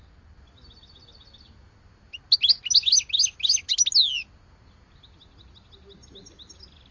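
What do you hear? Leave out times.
Songbird singing.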